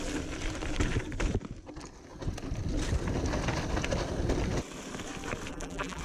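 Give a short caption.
A single-speed Specialized Crave SL mountain bike being ridden over a rough dirt trail: tyres crunching over dirt and rocks and the bike rattling, with steady rumble across the microphone.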